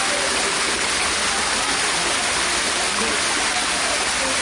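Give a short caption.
Steady rush of moving water in a koi pond, unbroken throughout, with faint voices underneath.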